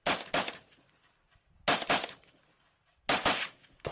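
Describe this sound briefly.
Semi-automatic rifle fired rapidly, dozens of sharp shots in pairs and quick strings with short pauses between strings.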